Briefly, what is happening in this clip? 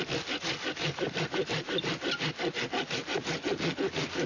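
Small hand saw cutting through a wooden branch with quick, even back-and-forth strokes, in two long runs with a pause in between.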